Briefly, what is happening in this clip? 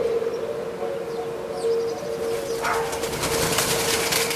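Eurasian collared doves cooing, repeated low soft calls.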